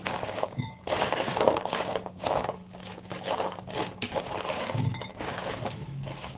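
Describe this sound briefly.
Aluminium foil crinkling as dried amla (Indian gooseberry) pieces are scraped off a foil-lined plate by hand and dropped into a glass bowl, with irregular light taps and clicks.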